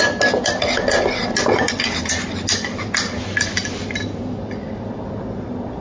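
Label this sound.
spoon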